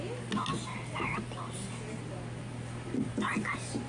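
Whispering and hushed voices with a few sharp clicks of utensils on a plate, loudest in a cluster about three seconds in, over a steady low hum.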